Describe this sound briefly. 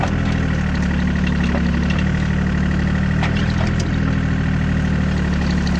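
Hitachi EX30 mini excavator's diesel engine running steadily, close up from the operator's seat, with a steady high whine over it. Scattered sharp knocks and crackles come as the bucket scrapes and digs through dry grass and brush.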